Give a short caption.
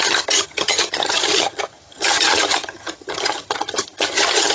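Utensils and glass jars clattering in a kitchen drawer as it is rummaged through.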